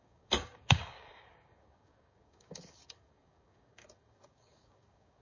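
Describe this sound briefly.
A recurve bow shot.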